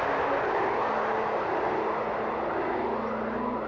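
A steady rushing noise with a few faint held tones underneath it.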